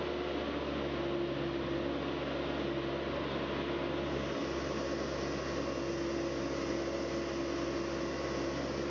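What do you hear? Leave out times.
Engine and hydraulics of a floating pontoon excavator running steadily, a constant drone with a held hum.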